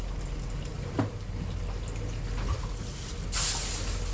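Steady low rumble aboard an offshore fishing boat at sea, with a short hissing wash of water against the hull about three and a half seconds in.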